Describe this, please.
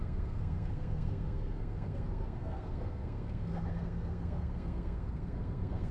Sound effects > Vehicles
Travelling in the front of a bus. (Take 1) I made this recording while sitting in the front of a bus, just behind the driver, travelling from Manila to Palico, in the Philippines. One can hear the atmosphere in the vehicle, with the engine, the bumps of the road, the driver honking sometimes, as well as some people talking and/or eventually using their mobile phones to watch some videos or make some video calls (but nothing disturbing), and the doors of the bus opening and closing when someone comes in or exits. Recorded in August 2025 with a Zoom H5studio (built-in XY microphones). Fade in/out applied in Audacity.